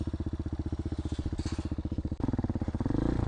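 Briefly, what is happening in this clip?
Hawk 250 DLX dual-sport motorcycle's fuel-injected single-cylinder engine running.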